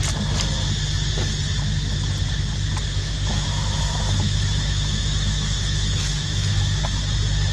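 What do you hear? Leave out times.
Steady drone of insects in forest, several high even tones held without a break, over a low steady hum.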